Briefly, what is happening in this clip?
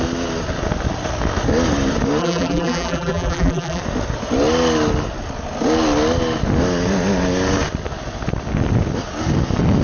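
Dirt bike engine revving up and down as it is ridden off-road, its pitch rising and falling again and again through throttle and gear changes, over steady rough noise of the ride.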